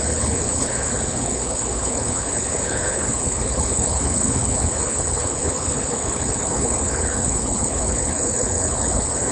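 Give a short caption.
A steady, high-pitched chorus of insects.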